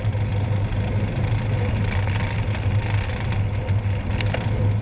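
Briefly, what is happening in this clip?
Wind buffeting the microphone of a handlebar-mounted camera on a moving bicycle: a loud, steady rumble over tyre and road noise, broken by scattered sharp clicks and rattles from bumps in the road.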